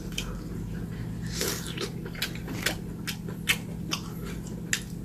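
A person chewing a mouthful of lamb, with a string of small wet clicks and smacks from the mouth.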